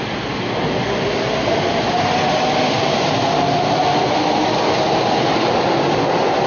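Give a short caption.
Sendai Subway Namboku Line 1000-series train pulling out of the station: its motors whine in rising tones as it accelerates, over the rumble of wheels on rail.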